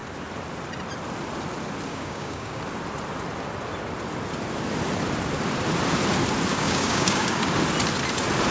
Digulleville, France - Wind in a bush
Strong wind recorded inside a bush, Zoom H6